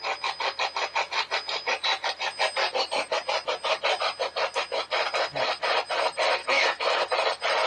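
SB-11 spirit box radio sweeping through stations, chopping the static into rapid, evenly spaced bursts several times a second.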